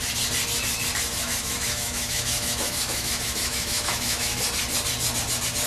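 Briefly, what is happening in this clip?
Sandpaper rubbed quickly back and forth by hand over a wooden knife handle.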